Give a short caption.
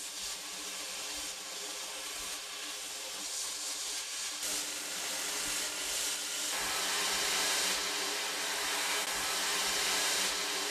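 Sandblasting cabinet's blast gun hissing steadily as compressed air drives abrasive grit against rusty metal parts, stripping the rust.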